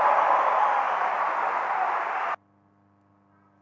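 Crowd applause after a point, a loud dense clapping that cuts off suddenly about two and a half seconds in, leaving near silence with a faint hum.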